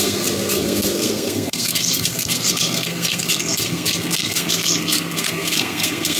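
Footsteps on a dirt path strewn with dry leaves: many irregular light crunches and clicks. A steady low hum runs underneath.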